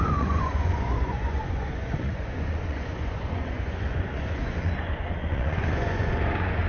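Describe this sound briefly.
Bajaj Pulsar 220 motorcycle's single-cylinder engine running at low speed in town traffic, a steady low rumble.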